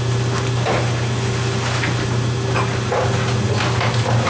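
Kitchen clatter: a few irregular knocks and clicks of dishes and cupboards being handled at a counter, over a steady low hum.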